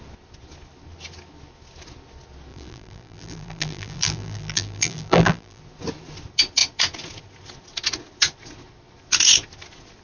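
Light metallic clicks and clinks of chrome-steel socket extensions and a torque wrench being handled, set down and fitted together, in scattered single knocks over several seconds with quiet gaps between.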